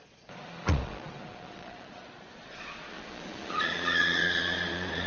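A car door shuts with a heavy thump about half a second in. Then the car's engine rises as it pulls away, and its tyres squeal on the smooth parking-garage floor.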